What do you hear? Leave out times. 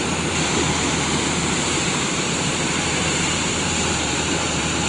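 The car ferry M/V Kitsap under way out of its slip: a steady low engine hum and rumble over the rushing churn of its propeller wash.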